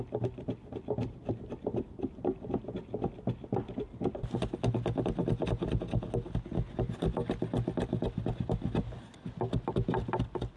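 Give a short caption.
Small axe cutting a notch into a log: a fast run of short light chopping and paring strokes of the blade into the wood.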